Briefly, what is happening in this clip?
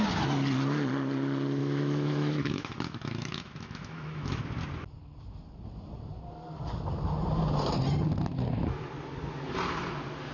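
Rally car engine revving hard, climbing in pitch and dropping back again and again as it changes gear, heard across several cut-together passes.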